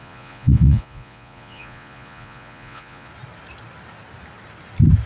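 Small animal chirping: short high chirps a couple of times a second, coming faster near the end. Two brief dull low thumps, about half a second in and near the end, are the loudest sounds.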